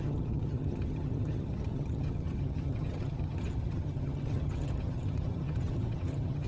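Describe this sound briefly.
Campervan driving slowly along a gravel farm track, heard from inside the cab.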